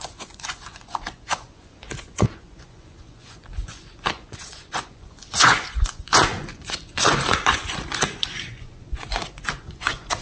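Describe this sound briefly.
Hands squeezing, poking and pulling apart slime and soft foam clay, making crackling, crinkling and tearing sounds.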